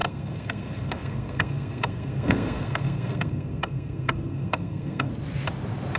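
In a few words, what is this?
clock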